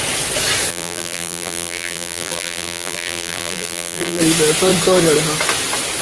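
Beans frying in a non-stick kadai, sizzling steadily, while a steel spoon stirs them. The spoon clicks and scrapes against the pan now and then.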